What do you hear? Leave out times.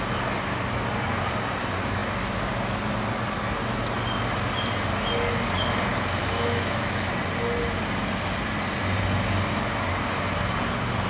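Steady low rumble of distant road traffic, with a few short runs of quick high chirps from a small bird.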